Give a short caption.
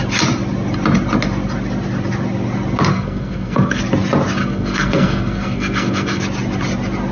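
Scattered sharp clicks, taps and light scrapes of a frying pan and cooking utensils on a gas stove, over a steady low hum.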